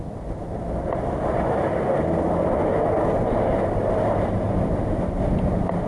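Off-road vehicle engines running at a distance under a steady rumble of wind on the microphone. There are two sharp clicks, about a second in and again near the end.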